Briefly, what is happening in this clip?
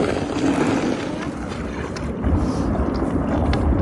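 Nordic touring skates gliding and scraping over clear black ice, with wind buffeting the microphone.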